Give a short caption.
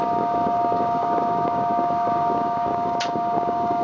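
Wooden Aeolian harp sounding in the wind: its strings hold several high overtones at once as a steady, eerie chord over the rush of the wind. The chord shifts slowly.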